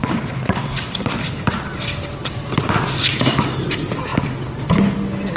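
Basketball being dribbled on an asphalt court: sharp bounces about two a second, with light footsteps.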